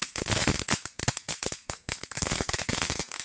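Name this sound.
firecracker string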